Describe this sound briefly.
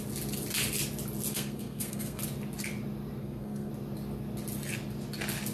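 Hand-eating sounds: crackles and clicks as fried fish is pulled apart with the fingers and food is picked off a foil-lined tray, with chewing.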